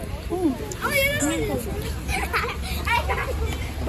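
Children's voices chattering and calling out close to the microphone, over a low steady rumble of street noise.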